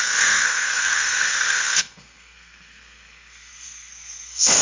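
Compressed-air blow gun blasting air through the jets and passages of a small Tecumseh carburetor to clear out carb cleaner and debris: a loud hissing rush of about two seconds, a pause, then a second blast starting near the end.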